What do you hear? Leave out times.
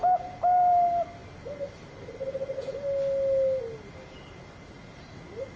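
Zebra dove of the Bangkok perkutut type singing.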